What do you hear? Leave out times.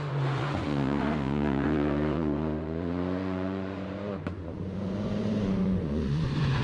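Renault Mégane RS250 rally car's turbocharged 2.0-litre four-cylinder engine accelerating hard through the gears and passing by several times. Its note climbs with each gear and drops away as it goes past.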